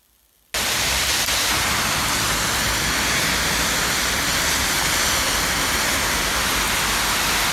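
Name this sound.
traffic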